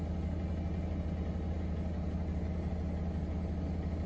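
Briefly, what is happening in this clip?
Onboard sound of an Alexander Dennis Enviro 200 MMC single-deck bus's diesel engine heard from inside the saloon. It runs with a steady low drone.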